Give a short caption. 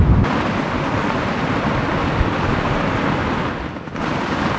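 Storm of heavy rain and strong wind.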